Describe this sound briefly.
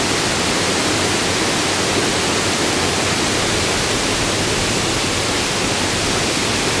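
Steady rushing of Havasu Falls and the cascades below it: a constant, loud wash of falling water with no breaks.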